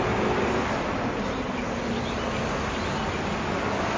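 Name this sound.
traffic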